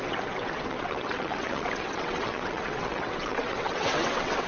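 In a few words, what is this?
noise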